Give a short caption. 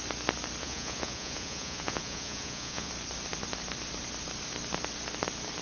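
Steady tape hiss and low electrical hum with scattered faint clicks: the blank audio track of a VHS copy of surveillance-camera footage.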